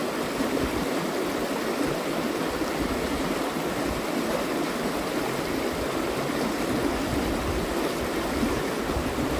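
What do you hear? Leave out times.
River water flowing: a steady, even rushing.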